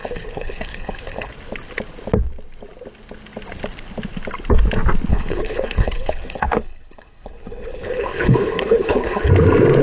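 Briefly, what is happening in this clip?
Muffled water sound picked up by a camera held underwater: a steady rushing and gurgling that swells and fades.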